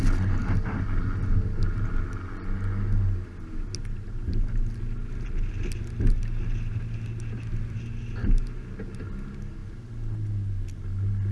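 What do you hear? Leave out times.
Volkswagen Mk5 GTI's 2.0-litre turbocharged four-cylinder engine running as the car is driven on snow, heard from a camera mounted outside on the body. The engine note is mostly steady, with the revs dropping and changing a few times, and occasional sharp knocks.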